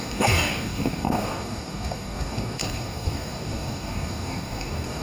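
A few scattered knocks and clicks from handling a fishing rod in a kayak, the sharpest about two and a half seconds in, over a faint steady background.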